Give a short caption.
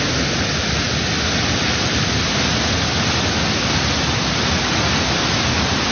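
The American Falls at Niagara: a loud, steady rush of falling water pouring onto the rocks at the foot of the falls.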